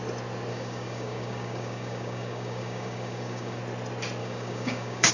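Steady low hum with a faint even hiss, with a few soft puffs and one sharp click near the end as a tobacco pipe is being lit.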